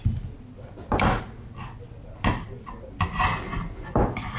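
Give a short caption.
Hand crimping pliers clacking shut as they crimp insulated butt connectors onto the copper cores of a rubber cable.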